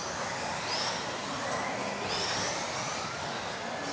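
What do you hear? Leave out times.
Electric RC off-road cars of the modified class racing together: high motor whines that glide up again and again as the cars accelerate, over a steady rush of wheels and motors.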